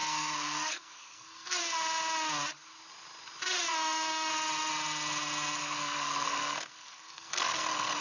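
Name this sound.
cordless drill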